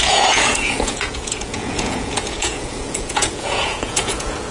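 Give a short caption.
LEGO Technic plastic parts clicking and snapping as pins, connectors and a beam are pressed together by hand: about a dozen sharp clicks at irregular intervals.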